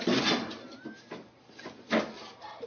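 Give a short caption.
A pug sliding and bumping down wooden stairs.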